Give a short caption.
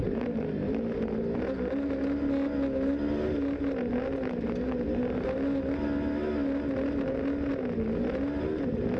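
Cross kart's Kawasaki ER-6 parallel-twin motorcycle engine heard from the cockpit, driven hard on a dirt track. Its note rises and falls continually as the driver accelerates, shifts and lifts off.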